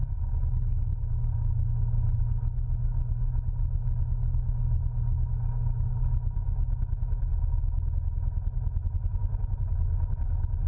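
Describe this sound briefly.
Polaris RZR side-by-side under way, its engine giving a steady low drone that shifts slightly in pitch as the throttle changes. It is heard from the open cab.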